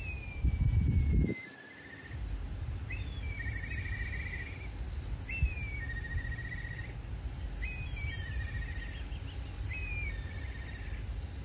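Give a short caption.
Seaside outdoor ambience: a steady low rumble of wind on the microphone.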